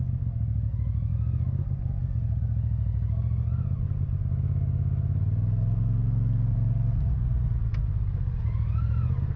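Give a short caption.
Polaris Pro XP side-by-side's engine running under way on a trail, its revs rising and falling.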